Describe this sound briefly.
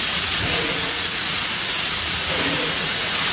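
Queensland Rail C16 class steam locomotive venting steam with a steady, loud hiss.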